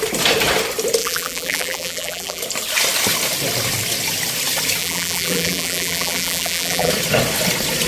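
Rumen fluid draining out through a stomach tube passed into a bloated cow's mouth, trickling and splattering steadily onto the wet floor as the impacted rumen is emptied.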